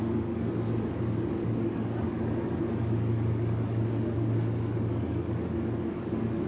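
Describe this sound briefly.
New York City subway train standing in the station, its onboard equipment giving a steady hum with a low drone, over a noisy background.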